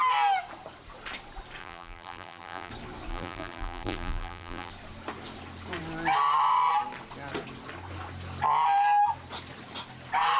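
Domestic fowl calling: four short, loud calls a few seconds apart, the first falling in pitch.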